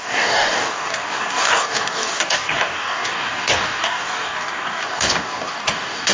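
Torque wrench tightening brake caliper bracket bolts to 42 ft-lb, giving several sharp clicks, the three loudest in the second half about a second apart, over light handling and rustling.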